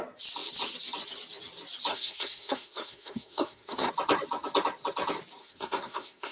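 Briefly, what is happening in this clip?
Sandpaper rubbed by hand over the bare sheet-steel door panel of a Daihatsu Hijet micro truck in rapid back-and-forth strokes, scuffing the metal to prepare it for body filler.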